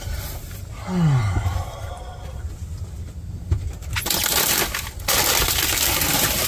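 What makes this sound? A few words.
handling noise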